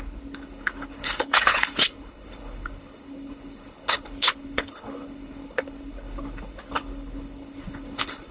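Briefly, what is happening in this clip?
3D-printed plastic parts clicking and tapping as they are handled and fitted together.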